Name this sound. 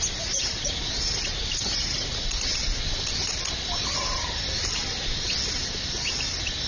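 bird chicks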